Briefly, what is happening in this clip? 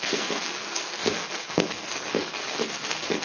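Fireworks going off: a fast string of bangs and crackles over a steady hiss.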